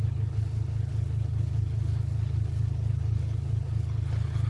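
Honda Civic Type R FK8's turbocharged four-cylinder idling, a low steady drone with a regular throb heard inside the cabin.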